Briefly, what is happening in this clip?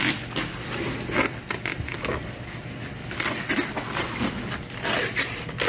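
Plastic liner bag and packing tape crinkling and rustling in irregular bursts as they are pulled off a styrofoam shipping box nested in a cardboard box.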